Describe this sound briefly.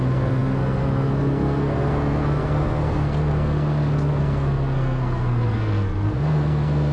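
Ford Escort XR3 race car's CVH four-cylinder engine running hard at high revs, heard from inside the cabin.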